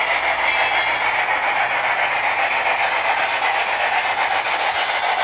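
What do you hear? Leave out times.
Large-scale model steam locomotive running through a hand-spiked switch.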